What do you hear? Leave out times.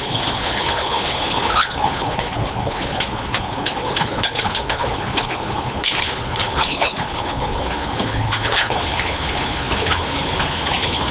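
Busy restaurant kitchen noise.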